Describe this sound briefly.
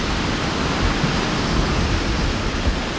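Steady rush of wind and small waves breaking on a sandy shore, with gusts buffeting the microphone as a low rumble.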